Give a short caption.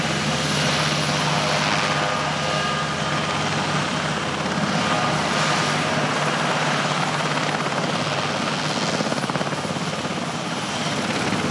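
Military turbine helicopter running close by, a steady loud rotor and engine noise.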